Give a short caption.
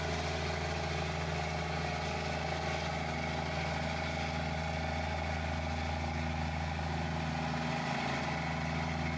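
Diesel engine of heavy road-construction machinery running steadily, with a deep hum.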